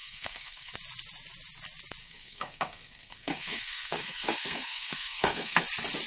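Chopped onions sizzling in hot oil in a kadai, the first stage of a tadka for dal, while a metal ladle stirs them with repeated scraping clicks against the pan.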